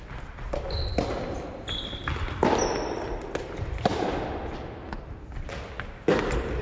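Soft tennis rally: rackets strike a rubber soft tennis ball about four times, roughly every second and a half, each hit echoing through a large gymnasium hall. Brief high squeaks come in between, from shoes on the wooden court floor.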